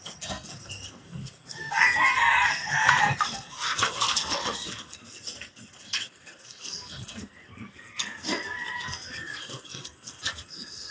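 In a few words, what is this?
rooster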